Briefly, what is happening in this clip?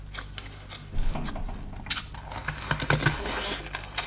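Close-up mouth sounds of eating: sips and small wet clicks from a seed-filled drink.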